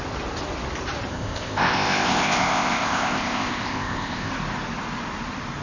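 Road traffic noise: a steady low rumble, joined about two seconds in by a louder, even rushing hiss that sets in sharply and slowly fades.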